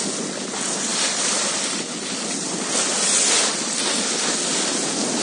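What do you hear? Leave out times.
Wind blowing across the microphone over the steady wash of sea waves, with brief louder gusts now and then.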